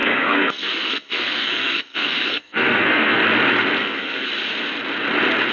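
Shortwave static and hiss from the Prunus J-160 radio's speaker while it is tuned between stations. The sound drops out briefly three times between about one and three seconds in, as the receiver steps in frequency.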